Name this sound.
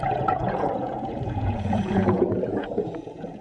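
scuba bubbles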